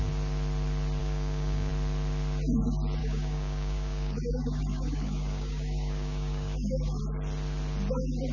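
Steady electrical mains hum with a buzzy stack of overtones, and a few faint, brief sounds over it.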